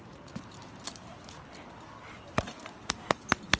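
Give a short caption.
Metal tags and hardware on a dog's collar and leash clinking.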